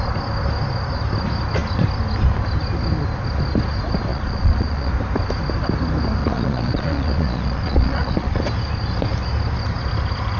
Schloßprunn, Riedenburg, Deutschland - An der Burg Prunn
Stimmen. Grillen zirpen. Aussenaufnahme.
Riedenburg, Germany